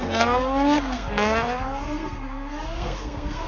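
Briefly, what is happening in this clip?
Drift car's engine revving, its pitch climbing and dropping again and again as the throttle is worked, with tyres squealing as the car slides.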